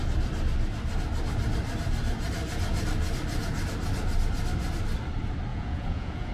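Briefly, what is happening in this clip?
Hand sanding a carbon-fibre car spoiler with a sanding sponge.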